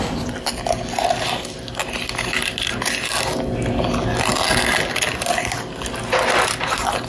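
Plastic spoon stirring thick vanilla instant pudding in a glass bowl: faint wet squishing and scraping, with light scattered clicks of the spoon against the glass.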